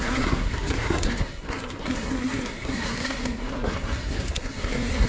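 NS Bikes Synonym mountain bike descending rocky singletrack at speed: tyres rolling and rattling over rock and dirt under a steady rumble of wind. A faint buzz comes and goes throughout, like the rear hub ratcheting while coasting.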